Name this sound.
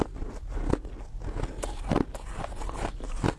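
ice chewing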